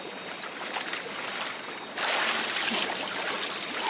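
Churning water in a cold-plunge tub as a man dunks his head, the splashing getting louder about two seconds in, with water pouring off his head near the end.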